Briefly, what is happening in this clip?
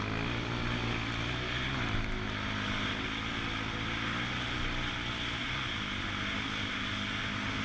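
Yamaha Raptor quad's single-cylinder four-stroke engine revving up and down under riding load.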